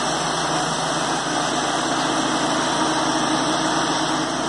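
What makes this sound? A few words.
sawmill engine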